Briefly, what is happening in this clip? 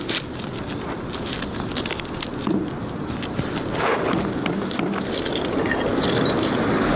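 Asphalt ridge cap shingles scraping and crackling as they are lifted and slid back into place by hand, with scattered light clicks and taps.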